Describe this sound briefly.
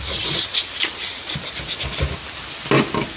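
Construction paper being handled, slid and pressed down onto a paper sheet: faint scattered rustles and taps.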